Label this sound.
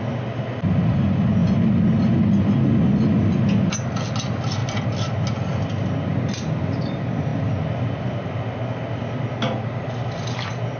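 hand tools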